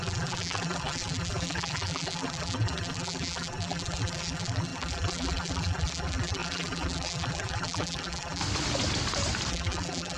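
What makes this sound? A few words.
rain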